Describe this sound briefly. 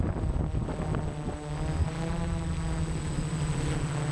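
DJI F550 hexacopter's six electric motors and propellers running steadily, heard from the camera on the craft with heavy wind noise on the microphone.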